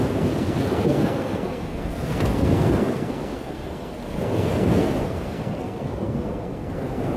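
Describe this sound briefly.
Ocean surf: waves breaking and washing up the beach one after another.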